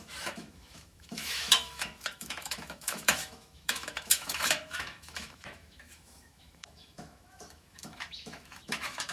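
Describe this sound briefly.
Hand tools and loose metal parts clinking, tapping and scraping on the sheet-steel chassis of an LCD monitor being taken apart with a screwdriver and pliers.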